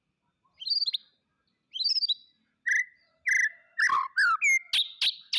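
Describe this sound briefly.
White-rumped shama (murai batu) singing loudly: varied sharp whistled phrases broken by harsh, clicking rattles.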